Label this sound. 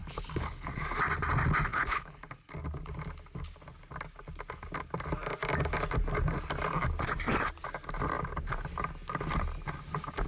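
microphone handling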